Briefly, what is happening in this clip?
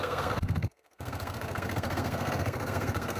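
Walk-behind two-wheel hand tractor's single-cylinder diesel engine running steadily under load, driving a rotary tiller through dry clods of soil.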